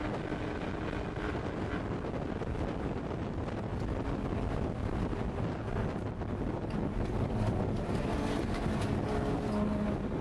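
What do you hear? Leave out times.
A Pro3 BMW E30 race car's straight-six engine heard from inside the cabin, running hard at racing speed over road and wind noise.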